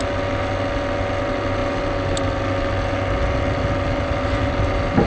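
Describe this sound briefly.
A boat engine running at a steady pitch, a constant drone over a low hum.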